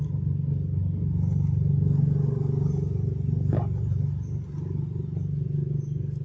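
An engine running steadily at an even speed, a low, loud hum. A short knock about three and a half seconds in.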